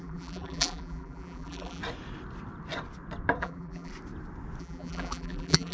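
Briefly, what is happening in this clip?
Aviation tin snips cutting, and a hand seamer bending, a sheet-metal roof flashing: sharp metallic snips and clicks at irregular intervals, about a dozen in all, over the light rustle of the sheet being handled.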